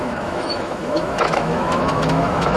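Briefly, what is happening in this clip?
Iveco Urbanway city bus driving, heard from the driver's cab: steady engine and road noise with scattered rattles and clicks.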